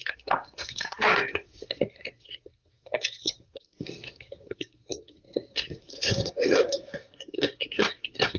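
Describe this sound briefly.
Close-miked wet chewing and lip smacks of someone eating sauce-coated crab meat from her fingers, with squelches of fingers in the seafood-boil sauce. The sounds come as many short, irregular smacks and clicks.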